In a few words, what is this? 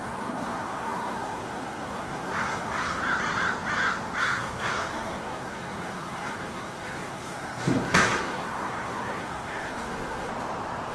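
crow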